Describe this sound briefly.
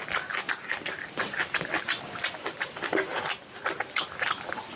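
Close-miked, wet chewing and lip-smacking of a person eating rice and curry by hand, in a dense run of small clicks and squelches.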